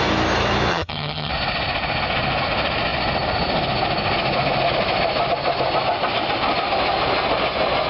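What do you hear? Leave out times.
Union Pacific No. 844, a 4-8-4 steam locomotive, and its passenger train rolling past.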